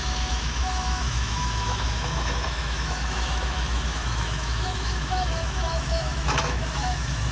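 Volvo EW145B wheeled excavator's diesel engine running steadily with a low pulsing rumble as the machine digs, swings and dumps soil, with a series of short high beeping notes at changing pitches sounding on and off. A short sharp clatter comes near the end.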